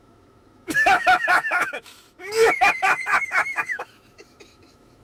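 A man laughing loudly in two bouts, each a quick run of rhythmic ha-ha pulses, the first about a second in, the second about two and a half seconds in.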